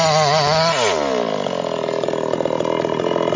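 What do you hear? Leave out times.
Petrol chainsaw cutting into a tree stump.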